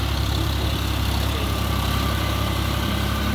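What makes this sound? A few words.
tractor engine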